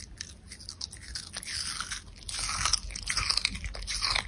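Shih Tzu biting and chewing a thin slice of watermelon: faint, wet crunching that becomes busier about a second in.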